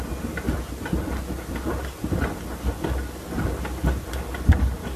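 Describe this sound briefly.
Hoover WDYN 11746 PG8 washer-dryer drum turning a foamy rinse load of rugs and shoes, with irregular knocks and clicks from the load inside the drum. The drum's low rumble drops away for a stretch.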